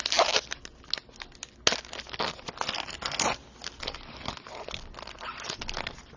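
A trading-card pack wrapper being torn open and crinkled: a run of sharp crackles, loudest near the start and again around two to three seconds in, then dying down toward the end.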